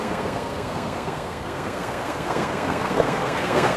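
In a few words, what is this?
ocean waves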